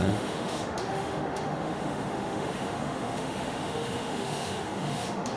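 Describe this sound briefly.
Electric endodontic motor turning a rotary file in a root canal through a contra-angle handpiece, a steady running hum during canal cleaning and shaping.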